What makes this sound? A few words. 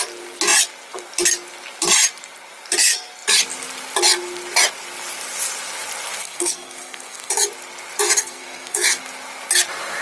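spatula on griddle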